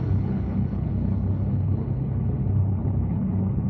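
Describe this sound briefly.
A steady low rumbling drone.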